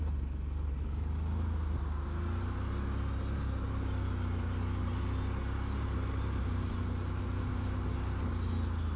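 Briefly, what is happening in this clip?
Can-Am Renegade ATV's V-twin engine running steadily at low trail speed, its note rising and falling a little as the throttle changes.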